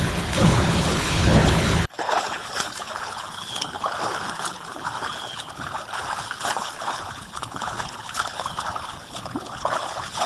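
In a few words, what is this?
swimming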